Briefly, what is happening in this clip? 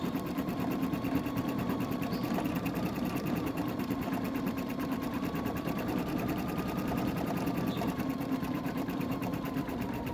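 Embroidery machine stitching into terry towelling. The needle runs in a fast, steady rhythm, and the motor whine shifts up slightly in pitch a few times.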